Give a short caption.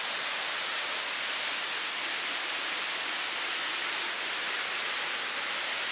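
Waterfall heard close up: water pouring over a layered rock cliff and splashing onto rocks and into a shallow pool, a steady, unchanging rush.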